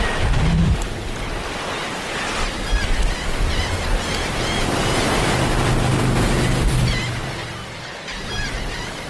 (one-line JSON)
{"title": "La Push, Washington, Stati Uniti - The perfect sea", "date": "2015-02-28 12:35:00", "latitude": "47.91", "longitude": "-124.64", "timezone": "America/Los_Angeles"}